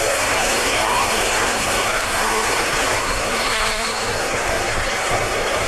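Steady rush of fast-flowing river water, with faint voices of people nearby.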